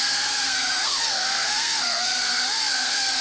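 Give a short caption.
GEPRC CineLog35 cinewhoop FPV drone's motors and propellers whining loudly, the pitch rising and falling as the throttle changes during the flight.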